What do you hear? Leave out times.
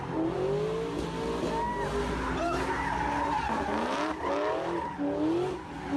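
Ford Mustang doing a burnout, its rear tires squealing as it spins them while the engine revs rise and fall over and over.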